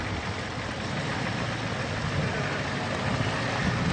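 Old Ford F-250's diesel engine idling steadily.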